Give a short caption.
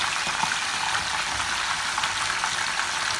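Whole marinated pigeon sizzling in hot oil in a wok.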